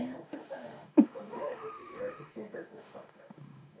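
Indistinct speech in the background, with a single sharp click about a second in.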